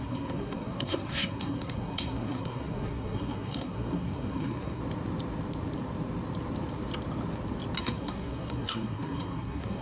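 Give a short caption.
Chewing crab meat, with scattered sharp clicks and crackles of blue crab shell being picked apart by hand. A steady low hum runs underneath.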